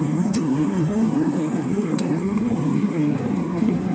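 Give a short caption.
Steel bars clicking and knocking now and then as they are handled on a steel plate.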